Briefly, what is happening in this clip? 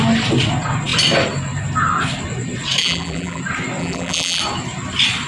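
Tap water running into a stainless-steel sink while fresh noodles are rinsed in a plastic tub, with about five sharp knocks and clinks of the tub against the sink.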